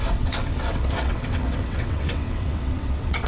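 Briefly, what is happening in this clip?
Small screwdriver working the screws out of an amplifier's top cover.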